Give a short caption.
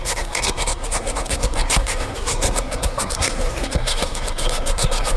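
Fillet knife cutting and scraping through the hard, scaly skin around a black grouper's gill plate to free the cheek meat: a steady run of quick scratchy clicks and rasps.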